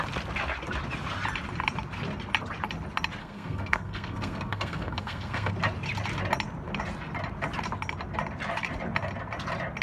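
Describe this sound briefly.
Squid jigging reel turning on its shaft over the water, a steady low hum with a run of irregular clicks and knocks as the line and jigs come over the spools.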